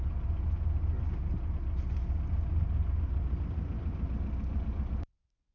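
Steady low rumble with a fainter even hiss above it, cutting off abruptly near the end.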